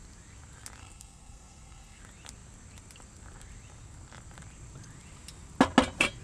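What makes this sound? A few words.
outdoor ambience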